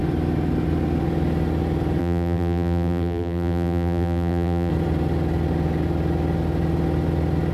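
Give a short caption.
Small plane's piston engine and propeller droning steadily, loud and close as heard inside the cabin in flight.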